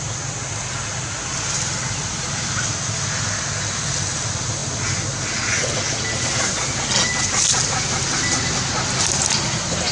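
Steady low rumble of outdoor background noise, with a few faint clicks in the second half.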